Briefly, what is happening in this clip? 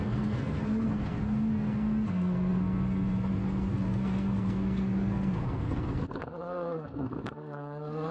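Skoda Fabia R5 rally car's turbocharged 1.6-litre four-cylinder engine driven hard on a gravel stage, held high in the revs and stepping up and down with gear changes and throttle.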